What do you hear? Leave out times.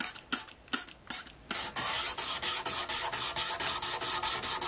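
Hand sanding of a US Model 1917 bayonet's steel blade and crossguard with an abrasive block and pad.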